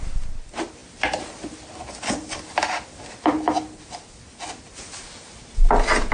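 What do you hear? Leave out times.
Clay work on a pottery wheel.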